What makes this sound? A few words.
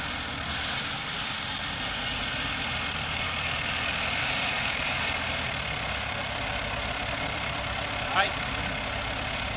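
tank engine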